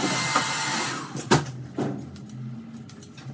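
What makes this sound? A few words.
electric motor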